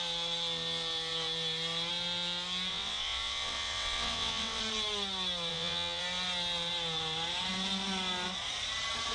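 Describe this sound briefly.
Corded oscillating multi-tool with a rigid scraper blade running continuously as it is pushed under old boat carpet to strip it from the deck, its motor whine sagging in pitch and recovering over and over as the blade bites into the carpet and glue.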